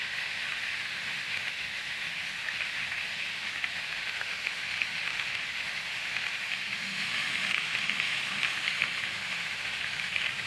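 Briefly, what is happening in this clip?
Pork liver slices frying in hot oil in a pan.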